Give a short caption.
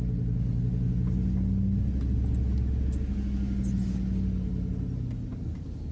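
Chevrolet Silverado pickup's engine running at low speed as it crawls along a dirt trail.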